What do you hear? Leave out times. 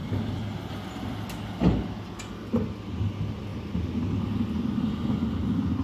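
Mercedes-Benz Econic refuse lorry with a Terberg Olympus body running at a steady idle, with repeated knocks and clatter of plastic wheelie bins being handled at its rear bin lift.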